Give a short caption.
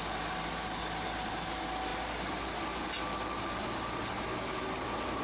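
Case IH 2166 Axial-Flow combine running steadily at close range, its diesel engine and machinery making a continuous even drone with a few held tones.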